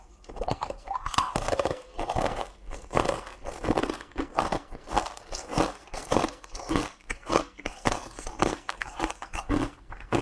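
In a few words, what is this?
eating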